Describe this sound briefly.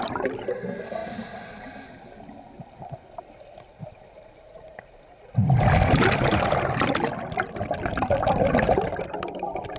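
Scuba diver breathing slowly through an open-circuit regulator underwater. Each breath is a short hissing inhale.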